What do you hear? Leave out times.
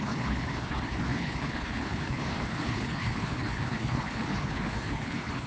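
Steady road traffic at a junction: vehicle engines running and tyres on a wet road.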